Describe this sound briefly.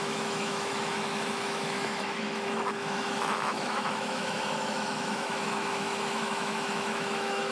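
Band saw running steadily and cutting through a wooden box.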